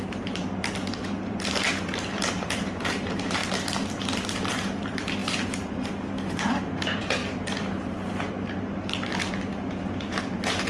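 Plastic zipper bag of modelling clay crinkling and crackling as it is handled, in irregular rustles, with a low steady hum underneath.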